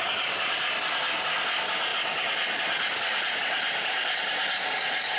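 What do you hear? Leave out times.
O-gauge model train running along three-rail track, a steady, unbroken rolling noise.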